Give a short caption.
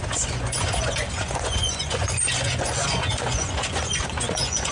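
Hooves of a pair of draft horses clip-clopping at a walk on a dirt and gravel path, over the steady rumble of the carriage wheels and the rattle of harness and chains.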